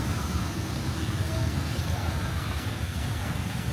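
Steady outdoor city background: a low rumble of distant road traffic, with no distinct event standing out.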